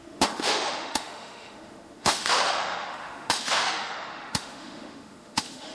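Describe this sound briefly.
Hand-held Roman candle firing.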